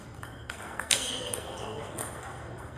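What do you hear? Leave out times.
Table tennis ball clicking sharply off paddles and table during rallies, with more clicks from neighbouring tables.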